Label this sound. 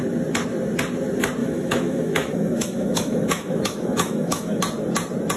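hammer on anvil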